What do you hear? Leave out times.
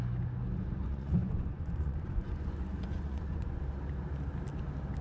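Car driving, heard from inside the cabin: a steady low engine drone and tyre rumble on the road, with the engine's hum shifting in pitch a few times.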